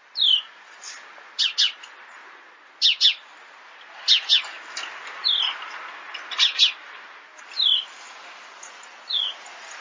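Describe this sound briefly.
House sparrows chirping.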